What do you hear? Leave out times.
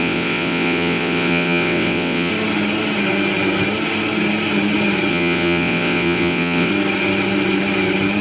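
Cooked lentil soup being poured from a pan into a countertop blender jug, with a run of knocks and scrapes of pan and spoon.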